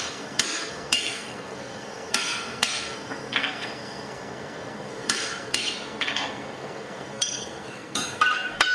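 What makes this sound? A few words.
hammer and anvil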